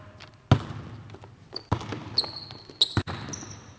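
Basketball bounced on a hardwood gym floor during live one-on-one play: a few separate bounces about a second apart, with short high squeaks of sneakers on the court between them.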